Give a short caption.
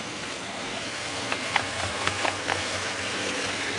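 OO gauge model trains running on the layout, the wheels rattling and clicking over the track. The sound grows louder as a rake of wagons passes close.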